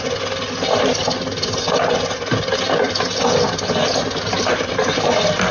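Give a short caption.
Small electric motor of a battery-powered felt-covered cat toy whirring steadily, with plastic balls clattering around the tracks of a tower toy as kittens bat at them.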